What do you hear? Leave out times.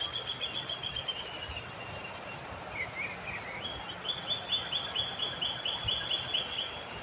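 Birds calling.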